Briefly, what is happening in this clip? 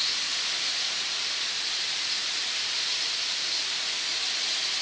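Several motorized toy trains running at once on plastic track: a steady, high whirring hiss of small motors and wheels that holds level throughout.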